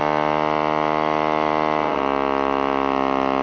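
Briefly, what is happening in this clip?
1947 HP Series I 3.5cc spark-ignition model engine running steadily with its propeller spinning, a constant high buzzing note.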